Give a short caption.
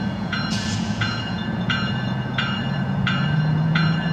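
A bell ringing in a steady, regular rhythm over the low running of an approaching Florida East Coast Railway diesel locomotive.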